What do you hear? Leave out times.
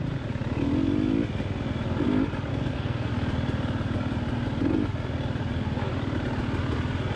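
KTM 300 XC-W two-stroke dirt bike engine running at low speed, the throttle worked up and down constantly, with several quick revs that rise and fall.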